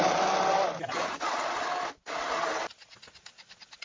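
Immersion blender running in a stainless steel pot of roasted tomato and vegetable soup, pureeing it with a steady motor whine. It breaks off briefly about two seconds in, runs again, and stops about three seconds in, leaving faint rapid ticks.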